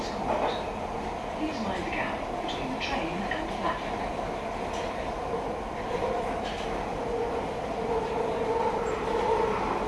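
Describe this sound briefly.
London Underground Piccadilly line train (1973 Stock) heard from inside the carriage, running through a tunnel.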